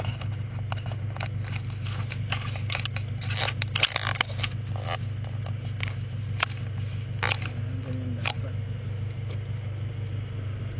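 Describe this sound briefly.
Honda Civic engine idling as a steady low hum.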